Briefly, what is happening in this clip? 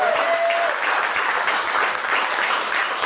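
Audience applauding steadily.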